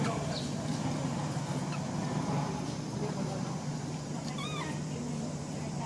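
Young macaque giving a short, wavering squeak near the end, with a few fainter squeaks before it, over a steady low hum.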